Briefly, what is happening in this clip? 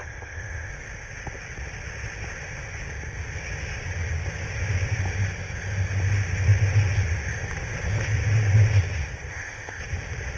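Snowboard sliding down a groomed piste: a steady hiss of the board on the snow, with wind rumbling on the camera microphone.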